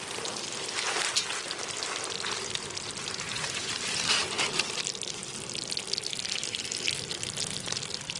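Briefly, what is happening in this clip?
Cheese-topped gratin in a cast-iron skillet sizzling and crackling under the heat of a wood stove as the cheese browns.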